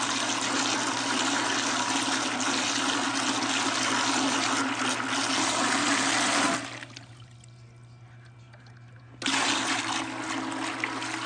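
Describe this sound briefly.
Seaflo 12-volt bilge pump running submerged, its motor humming as water sprays from its open outlet and splashes.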